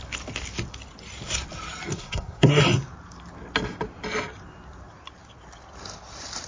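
A large kitchen knife cutting through tandoor-roasted lamb ribs on a wooden cutting board: a series of knocks and scrapes of the blade against the board, the loudest a heavy thud about two seconds in.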